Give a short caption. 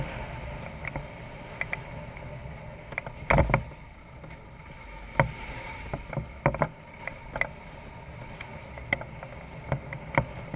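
BMW F650GS Dakar's single-cylinder engine running steadily at low speed on a rough gravel track, with frequent sharp knocks and rattles as the bike jolts over bumps and stones.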